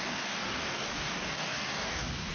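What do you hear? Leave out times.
Mountain stream rushing, a steady even rush of water.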